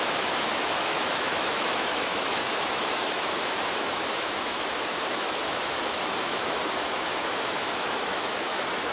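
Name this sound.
wind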